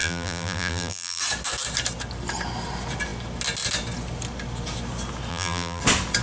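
Nylon zip ties being pulled tight around a power-supply capacitor: a loud rasping zip about half a second in, then a few short clicks and rasps later, with light clinks of the sheet-metal case being handled.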